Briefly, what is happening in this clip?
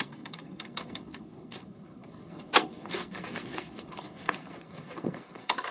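Irregular clicks, taps and scrapes of a hand screwdriver driving screws to fix a metal concealed hinge onto a wooden cabinet door frame, with the door and hardware being handled.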